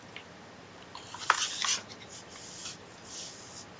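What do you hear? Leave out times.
Mostly quiet, with a few faint clicks and rustles from hands handling a small toy DC motor and a hot glue gun.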